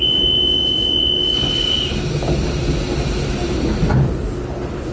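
Taiwan Railway EMU900 electric commuter train moving along the platform, with a steady running hum. A high thin tone holds for about two seconds near the start, and a brief louder sound comes about four seconds in.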